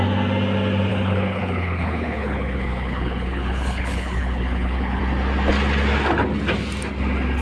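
A LiuGong 835 wheel loader's diesel engine runs steadily beside a dump truck. About six seconds in, crushed stone pours from the raised bucket into the truck's steel tipper body, a loud rush of falling stone with sharp clatters that lasts about a second and a half.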